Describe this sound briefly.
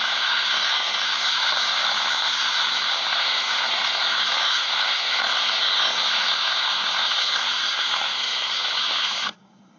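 Shortwave radio receiver putting out steady static hiss from its speaker while tuned across the 49-metre band.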